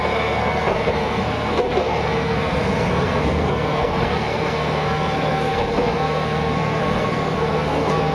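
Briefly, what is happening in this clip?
Isumi Railway diesel railcar running steadily along the track, heard from inside the front of the car: an even engine drone with wheel and rail noise.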